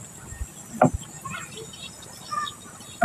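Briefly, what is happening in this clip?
A few sharp knocks on the wooden hull of a small river boat, four in all.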